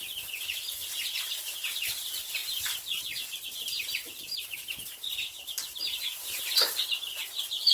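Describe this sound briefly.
A brood of two-week-old Marans chicks peeping constantly, many high short peeps overlapping.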